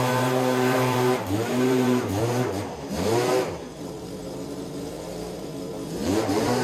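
Small two-stroke engine of a handheld garden power tool running at high revs. The revs dip and pick back up a few times, drop to a lower idle for a few seconds, then rise again near the end.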